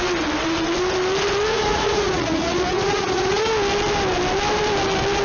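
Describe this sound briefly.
FPV quadcopter's electric motors and propellers whining loudly, picked up by the camera on the craft. The pitch keeps rising and falling with the throttle, over a steady rushing noise.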